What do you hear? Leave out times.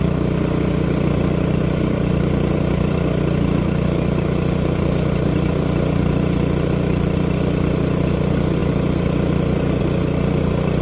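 Small gasoline engine of a portable circular-blade sawmill running steadily at constant speed, a loud even hum with no change in pitch or level.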